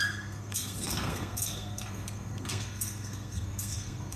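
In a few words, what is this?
parrot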